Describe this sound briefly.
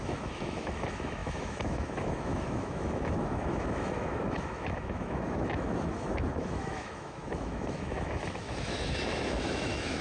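Boeing 787 jet engines running, heard through heavy wind buffeting on the microphone.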